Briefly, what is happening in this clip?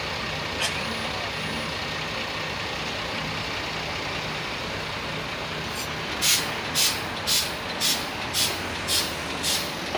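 Steady vehicle engine noise in the background.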